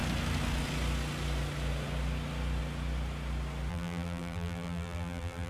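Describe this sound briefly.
Huntsman Pro articulated ATV's 30 HP engine running steadily under load at low speed as its large low-pressure tyres churn through deep muddy water. The sound slowly fades as the vehicle drives away.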